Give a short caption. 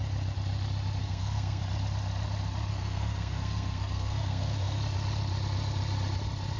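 2010 Kawasaki ZX-10R's inline-four engine idling steadily through an Akrapovic exhaust.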